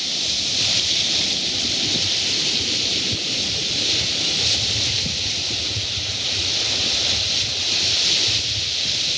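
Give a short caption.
Steady hiss of surf as small waves wash up onto a sandy beach, with a low uneven rumble underneath.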